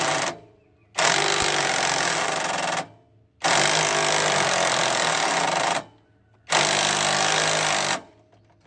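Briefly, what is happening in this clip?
Cordless impact wrench hammering on the bolts of a tractor's rotary tiller blades, in five runs: one short burst.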